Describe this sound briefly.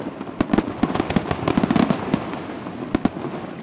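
Aerial fireworks display.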